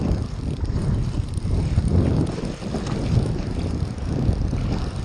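Wind buffeting an action camera's microphone: a loud, uneven low rumble.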